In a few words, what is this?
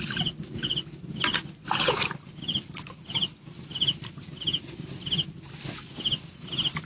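water splashing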